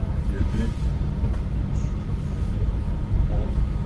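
Steady low rumble of a railway sleeper carriage, with faint voices in the background.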